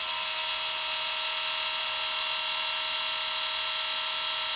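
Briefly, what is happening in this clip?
Milling machine face mill cutting across a vise body casting, a steady high-pitched whine from the inserts in the cut.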